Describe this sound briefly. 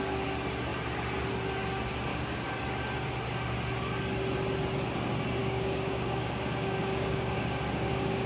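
Haas ST-20Y CNC turning center running under a steady hum of machinery.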